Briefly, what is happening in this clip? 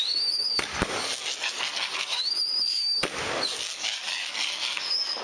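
Venom 16-shot 1.3G consumer firework cake firing.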